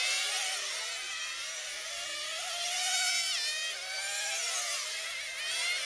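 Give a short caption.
Several 1/10-scale nitro RC touring cars racing, their small two-stroke glow engines making a high, buzzing whine. The pitch rises and falls over and over as the cars accelerate and back off, with several engines overlapping.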